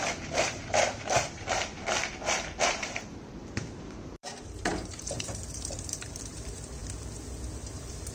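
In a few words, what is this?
food frying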